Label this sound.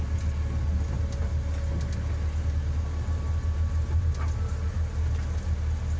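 miniature train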